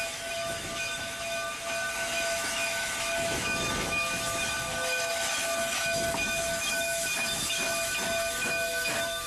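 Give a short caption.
Narrow-gauge steam train moving through the station, growing louder, with steam hissing and steady high-pitched ringing tones.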